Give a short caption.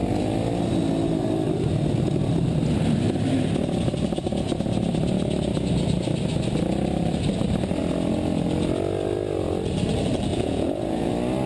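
Mini motocross bike engine running hard, its pitch rising and falling over and over as the throttle is opened and shut. The sound is dull, with little in the high range.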